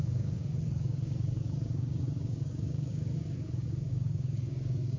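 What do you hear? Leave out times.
A low, steady rumble, like a motor running, that slowly fades, with a few faint short high chirps.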